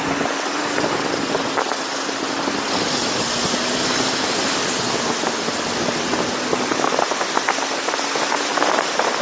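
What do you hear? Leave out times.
Road noise from a car driving through city traffic: a steady rush of tyre and wind noise with a faint low hum that rises slightly in pitch.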